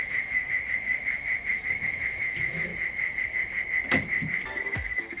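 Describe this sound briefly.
A cricket chirring steadily with a rapid pulse.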